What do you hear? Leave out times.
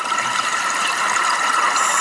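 Scuba diver breathing through a regulator underwater.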